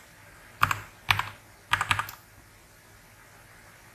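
Computer keyboard being typed on: a few sharp keystrokes in three short runs in the first half.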